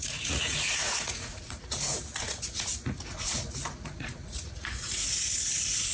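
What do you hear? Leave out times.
Masking tape being peeled off the edges of paper: faint crackling, tearing rasps and small clicks.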